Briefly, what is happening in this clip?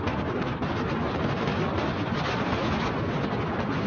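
Steady rush of wind and tyre noise from a car driving on a wet, rough road surface, heard through an open window.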